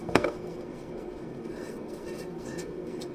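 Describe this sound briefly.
Cake-decorating tools clinking and scraping against metal: a spatula on a steel pot and bowl, and a palette knife on a metal turntable and tray, as buttercream is scooped and spread on sponge layers.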